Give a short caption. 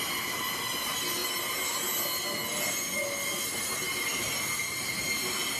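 Loaded gypsum hopper wagons of a narrow-gauge freight train rolling slowly past, steel wheels squealing with several steady high-pitched tones over a continuous rumble.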